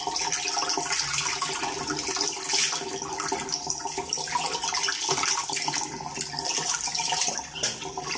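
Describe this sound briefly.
Tap water running into a bathroom sink.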